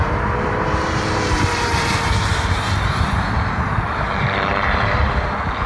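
Distant RC 3D helicopter's rotor and motor whine, steady at first, fading about two and a half seconds in and coming back near the end. Wind buffets the microphone throughout.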